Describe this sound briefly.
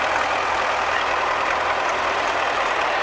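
Diesel engines of MTZ-80 tractors running steadily, one of them working its front loader to lift a round hay bale.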